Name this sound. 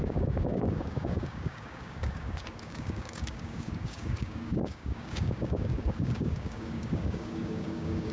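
footsteps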